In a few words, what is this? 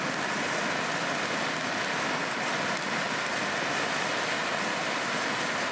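firework fountain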